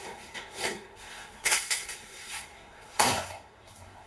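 Steel kitchen utensils and ceramic cups clattering as they are handled and set down. There is a sharp clank at the start, another about one and a half seconds in, and the loudest a little after three seconds, with softer knocks in between.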